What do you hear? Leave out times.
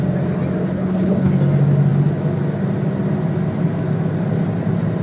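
Steady low drone of a tour coach's engine and road noise, heard from inside the passenger cabin while it drives along.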